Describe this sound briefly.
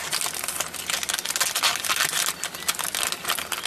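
Plastic carrier bag and plastic takeout containers crinkling and rustling as food is unpacked and the lids opened, with irregular crackles and light taps as containers are set down.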